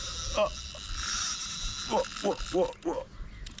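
Spinning reel's drag buzzing steadily as a big pike pulls line off against a light drag setting, stopping about three seconds in. The drag is set light because the thin 0.16 mm line would break if it were tightened.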